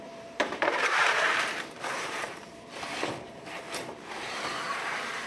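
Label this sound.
bread peel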